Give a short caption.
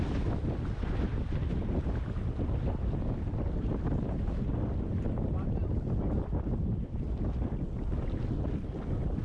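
Strong wind buffeting the microphone, a steady low rumble, over choppy water with waves splashing.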